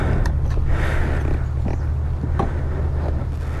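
Ducati Monster 937's L-twin engine idling steadily through its stock exhaust, with a few faint clicks.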